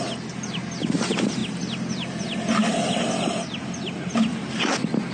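Young Indian cobra hissing in two long breaths of about a second each, a sign of an agitated, defensive snake. Many short falling bird chirps sound throughout, and a few sharp knocks come through, the loudest about four and a half seconds in.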